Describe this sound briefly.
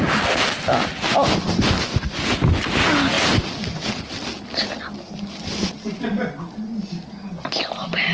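Handling noise of a phone held close to clothing.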